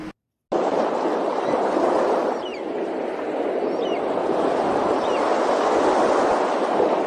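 A steady rushing noise with three short, high, wavering bird calls about a second and a half apart. It starts after a brief gap under a second in and cuts off abruptly near the end.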